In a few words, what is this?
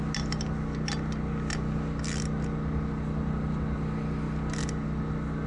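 carburetor parts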